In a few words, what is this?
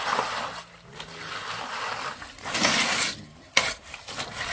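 raking concrete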